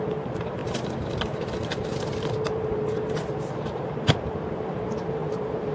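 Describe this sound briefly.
Light handling of plastic food packaging, soft rustles and small ticks.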